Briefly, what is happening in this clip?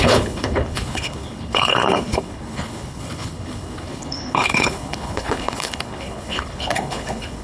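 Shiba Inu puppies play-fighting: several short bursts of puppy growls and yaps.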